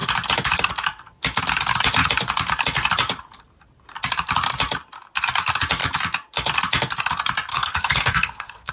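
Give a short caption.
Fast typing on a Razer Huntsman Quartz keyboard's light opto-mechanical switches: rapid runs of key clicks broken by short pauses.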